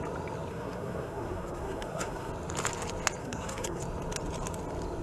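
Irregular light clicks and ticks, with one sharper click about midway, from a Penn Pursuit 3000 spinning rod and reel being handled. Under them is a steady low rumble.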